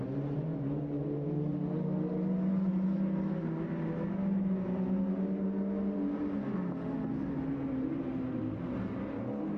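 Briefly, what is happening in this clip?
Several race cars' engines running hard around a track, their pitches overlapping and repeatedly rising and falling as they rev up and ease off.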